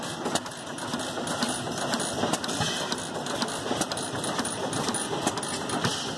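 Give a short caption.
Antique stationary gas engine with twin flywheels running steadily, a fast, even mechanical clatter.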